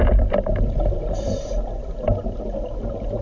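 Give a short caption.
Underwater sound of a scuba diver breathing on an open-circuit regulator, heard through a camera housing.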